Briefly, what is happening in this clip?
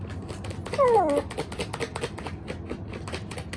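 A dog in a clear plastic cone collar scratching itself with a hind leg, making a fast run of clicks and taps as the paw and claws strike the cone and collar.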